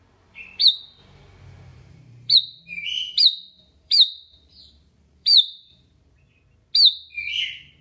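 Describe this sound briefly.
Sooty-headed bulbul calling.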